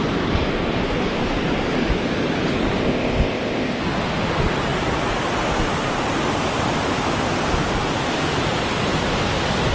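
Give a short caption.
Waterfall on the Gooseberry River, a loud steady rush of water pouring and crashing over rock.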